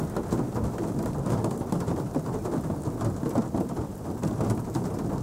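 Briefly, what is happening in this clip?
Water drops pattering steadily on the outside of a car, heard muffled from inside the cabin as a dense, even patter.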